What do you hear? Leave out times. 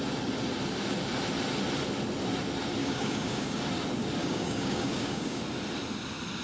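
Home-built model jet turbine with afterburner running: a loud, steady jet roar with a thin high-pitched turbine whine on top.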